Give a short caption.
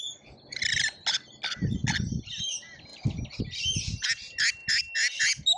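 A group of rainbow lorikeets screeching and chattering, harsh, rapid calls following one another almost without a pause.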